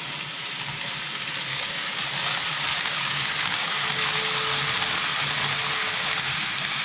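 N-gauge model trains running on layout track: a steady rolling hiss of small wheels on rail with a faint motor hum, growing louder as a train passes close. It cuts off suddenly at the end.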